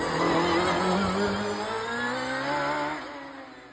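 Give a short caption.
Hillclimb racing car engines at high revs, their pitch repeatedly falling and rising through the bends.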